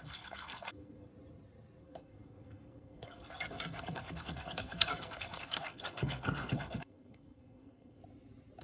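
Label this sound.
whisk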